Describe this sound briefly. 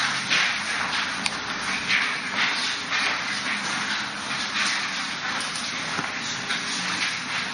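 Two people sparring hand to hand: a dense, irregular run of short slaps and scuffs from forearms and hands striking and blocking, with clothing rustle and shuffling feet, over steady background noise.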